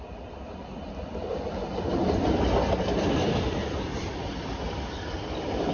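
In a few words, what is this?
locomotive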